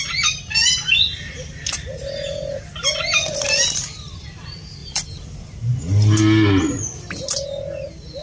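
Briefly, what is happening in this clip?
Bird chirps and twittering in bursts.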